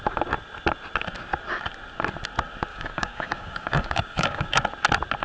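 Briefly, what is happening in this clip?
Close splashing as a swimmer reaches the pool wall beside the camera.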